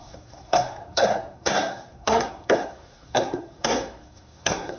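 A gloved palm slapping a 1990-1997 Honda Accord's centre hubcap onto the alloy wheel to seat it: about eight sharp smacks, irregular and roughly half a second apart.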